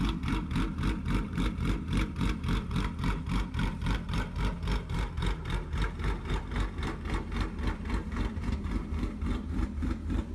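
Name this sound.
car exhaust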